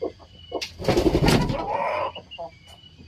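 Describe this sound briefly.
A flock of domestic chickens clucking while they feed, with many small taps from pecking at the feed. There are two louder, noisy outbursts from the flock.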